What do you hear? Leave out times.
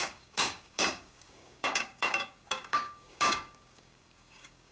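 Hand hammer striking a red-hot 5/8-inch square steel bar on the anvil to upset a square corner, each blow ringing.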